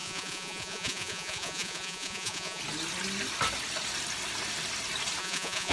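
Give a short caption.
Steady hiss of food cooking on the stove, with a few sharp knocks.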